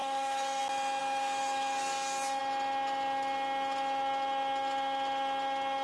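Planer-thicknesser running with a loud, steady whine from its cutterhead. A hiss of wood being cut runs over it and stops abruptly about two and a half seconds in, as a thin strip leaves the machine.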